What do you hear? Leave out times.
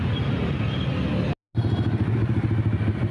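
Motorbike traffic passing on a street, a steady loud low rumble of engines.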